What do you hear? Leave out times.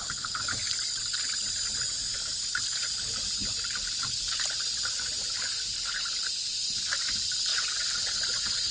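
Steady high-pitched chorus of insects, with faint water trickling and small splashes around a cedar strip canoe drifting on a fast-flowing river.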